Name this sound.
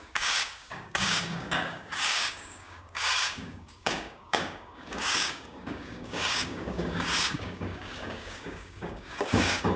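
scraping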